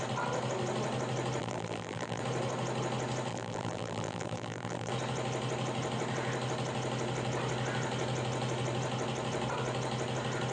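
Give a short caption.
Old Singer sewing machine driven by belt from a 775 12 V DC motor, running steadily: the motor's steady hum with the machine's fast, even mechanical clatter.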